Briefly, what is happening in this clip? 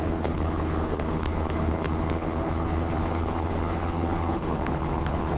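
Sport motorcycle engine running at road speed, heard from the rider's seat with wind rushing over the microphone.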